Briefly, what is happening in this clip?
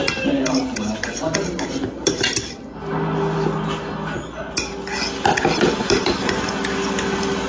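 Metal utensil clinking and scraping against a bowl in a series of sharp clicks as noodles are stirred and mixed with their sauce.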